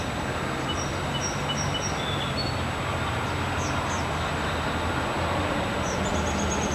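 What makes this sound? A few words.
birds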